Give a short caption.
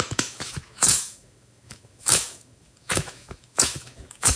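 Glossy slime being handled by hand.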